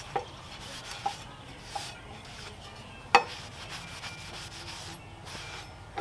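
A cloth rubbing along a steel cleaver blade as it is wiped clean, with a few sharp clicks, the loudest about halfway through.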